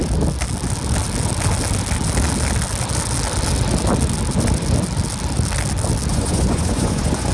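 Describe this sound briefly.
Wind buffeting the microphone during a fast downhill ride, over the rolling noise of a tyre on asphalt. Scattered light clicks and knocks run through it.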